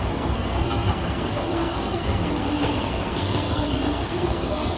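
Steady low rumble of shopping-mall ambience, with faint pitched sounds mixed in.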